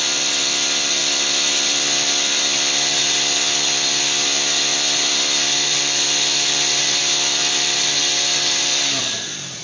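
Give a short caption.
Runner motorcycle engine on a bench engine-test stand.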